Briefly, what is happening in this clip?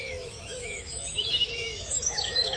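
Dawn chorus of many songbirds chirping and trilling over one another, with a lower call repeated again and again underneath, over a steady low background rumble.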